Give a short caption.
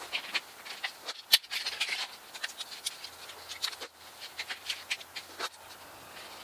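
Vinyl J-channel trim being cut, handled and fitted with hand tools.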